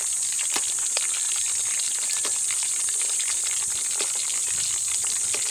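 Hot oil sizzling steadily around a whole pork leg deep-frying in a large wok, with many small crackles and pops. The skin is already browning, late in the frying.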